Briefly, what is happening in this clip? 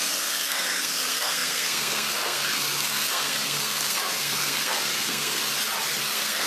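Pressure-washer jet spraying water onto a car's muddy door panel.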